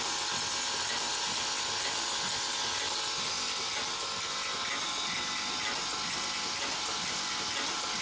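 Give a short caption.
Automatic nylon zipper slider mounting machine running by itself: a steady, dense mechanical buzz from its vibratory slider feeder.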